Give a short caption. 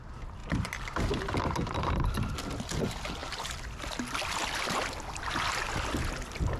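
Hooked trout splashing at the surface as it is drawn in and scooped into a landing net, with knocks and bumps of gear against the kayak.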